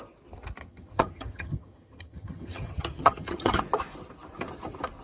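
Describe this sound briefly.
Hands working solar panel cables and their plastic plug-in connectors: a series of irregular clicks, knocks and rattles as the negative lead is connected.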